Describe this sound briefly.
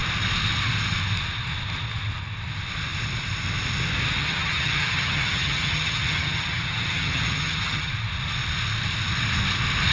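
Wind rushing over the microphone of a skydiver's camera during a descent under an open parachute, swelling and easing as the canopy turns.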